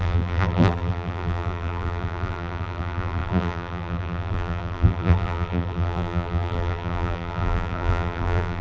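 Tractor's diesel engine running steadily at low speed as it drives through floodwater, with a few brief knocks.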